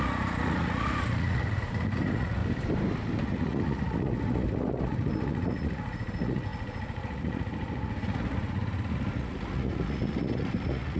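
A motor scooter being ridden in traffic. Its engine runs steadily under a gusty rush of wind buffeting the microphone, and the motorized tricycles close ahead add their engine noise.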